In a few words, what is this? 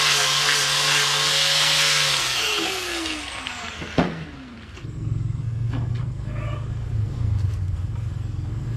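grinder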